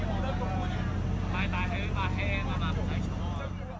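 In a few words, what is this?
boat engine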